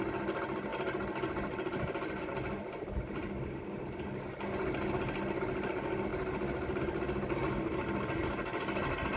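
Vintage Sanyo 12-inch table fan running and oscillating before repair: a steady mechanical motor hum with a fine rapid pulse, noisy as the owner describes it, a little louder from about halfway.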